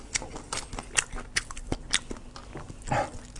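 Cooked hermit crab being chewed and its shell pulled apart by hand, close to the microphone: a quick, irregular run of sharp crunching clicks.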